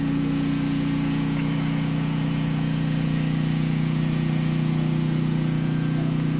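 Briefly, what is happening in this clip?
Portable generator engine running steadily, a constant hum whose pitch shifts slightly a couple of times as it takes up load.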